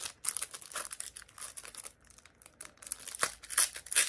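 Thin clear plastic packaging crinkling as hands open the sleeve and slide printed cards and a booklet out of it, in irregular crackles that are loudest near the end.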